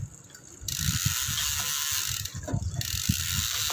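A bicycle's rear freewheel clicks in a fast, continuous buzz as the rear wheel and cassette spin freely on the stand. It comes in two spells: from about a second in to about two and a half seconds, then again from three seconds on.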